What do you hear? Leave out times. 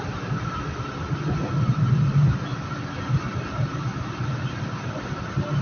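Metro-North commuter train running along the track into a tunnel, heard from on board.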